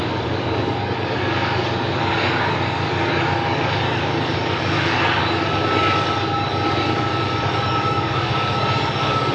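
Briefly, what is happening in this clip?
Diesel-electric freight locomotives under heavy load, hauling a loaded coal train up a mountain grade. Their engines make a steady drone, with faint high steady tones over it.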